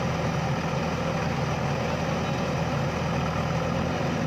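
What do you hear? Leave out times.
JCB backhoe loader's diesel engine running steadily as the machine works its loader and backhoe hydraulics.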